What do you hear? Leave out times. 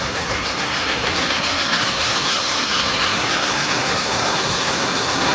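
Reading & Northern No. 425, a 4-6-2 Pacific steam locomotive, approaching under power with its exhaust and steam hiss.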